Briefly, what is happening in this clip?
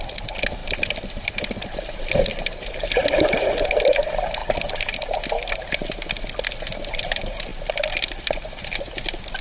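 Underwater ambience heard through a camera's waterproof housing: a steady muffled wash of moving water, full of fine crackling clicks, with a few dull low thumps.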